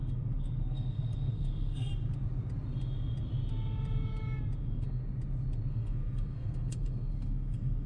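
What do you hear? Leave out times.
Car driving slowly on city streets: a steady low rumble of engine and road noise.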